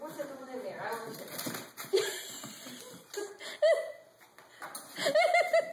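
A woman laughing in short bursts, with light taps and patter of a small dog's feet on a hardwood floor.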